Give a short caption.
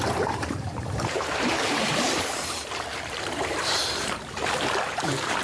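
Water splashing and sloshing as a person swims in a stone-lined well, arms and legs churning the surface, with a continuous patter of small splashes.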